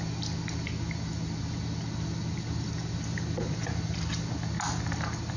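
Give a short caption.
Baby macaque eating a snack off a plastic spoon: soft chewing and small mouth clicks.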